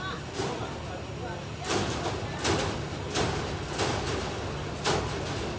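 Bus engine idling with a steady low hum, while several short, sharp clacks sound over it.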